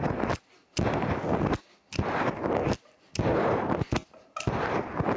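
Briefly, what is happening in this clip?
Someone doing a fast set of kipping pull-ups.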